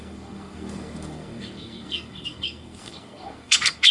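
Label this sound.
bulbul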